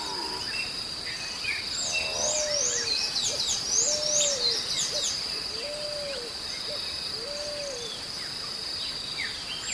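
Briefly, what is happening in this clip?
Outdoor ambience.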